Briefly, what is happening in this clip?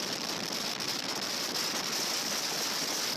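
Skeeter ZX20 bass boat running fast on its 250 hp outboard: engine noise and rushing water, heavily buffeted by wind on the microphone.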